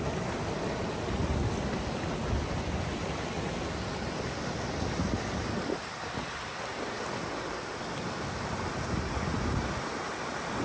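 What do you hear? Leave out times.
Fast mountain river rushing over rocks: a steady, dense hiss of white water, with a low rumble that swells and fades unevenly.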